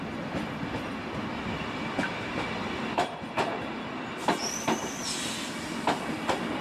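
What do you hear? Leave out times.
Passenger train hauled by an electric locomotive rolling past close by. Its wheels clack irregularly over rail joints and points.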